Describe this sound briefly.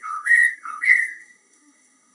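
A man and his pet cockatiel whistling a tune together. It comes in phrases of paired notes, a lower note stepping up to a higher one, with short pauses between the phrases.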